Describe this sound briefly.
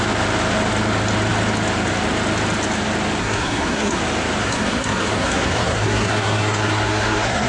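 Late-1930s Emerson Silver Swan table fan running: a steady rush of air from the spinning blades over a low motor hum.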